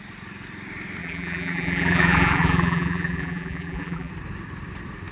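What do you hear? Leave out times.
A motor vehicle driving past on the road.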